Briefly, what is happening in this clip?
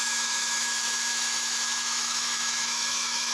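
Hair dryer blowing steadily with a constant whine, drying a Persian cat after its bath.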